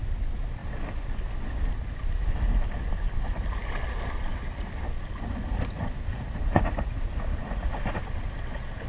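Small waves lapping and sloshing against shoreline rocks, over a low steady rumble, with a few sharp clicks in the second half.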